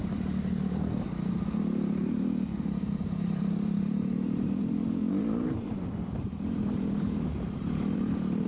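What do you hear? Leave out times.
Enduro motorcycle engine running under load, its pitch rising and falling over and over as the throttle is opened and closed.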